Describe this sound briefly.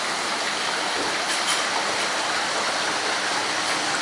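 Water falling in sheets down the glass panels of an indoor water wall and splashing into the base, a steady rushing noise.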